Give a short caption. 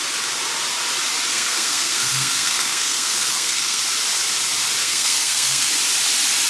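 N-gauge model trains running on the layout track: a steady rushing hiss of motors and wheels on rail.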